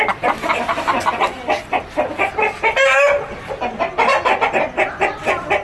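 Chickens clucking over and over, with one louder, short squawk about two and a half seconds in.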